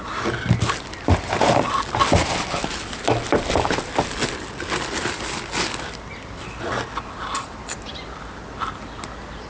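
Packing paper and plastic wrapping rustling and crinkling as items are taken out of a cardboard box, with a few sharp clicks in the first few seconds. The handling goes quieter about six seconds in.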